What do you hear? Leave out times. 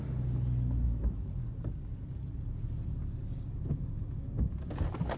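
SUV engine running with a steady low hum heard from inside the cab.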